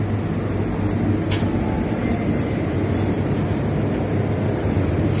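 Steady low hum and rumble of a convenience store's interior, with a light click about one and a half seconds in and another near the end.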